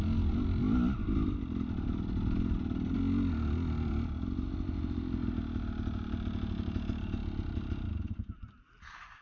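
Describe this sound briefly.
Dirt bike engine running over rocks.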